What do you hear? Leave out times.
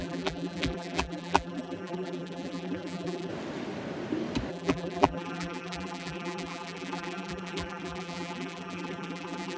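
Pestle pounding in a mortar.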